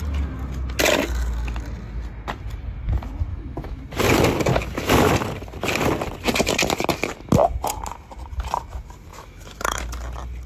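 Hollow plastic toy balls clattering and knocking together as a hand rummages through them, with sharp clicks of plastic toy eggs being handled, in irregular bursts.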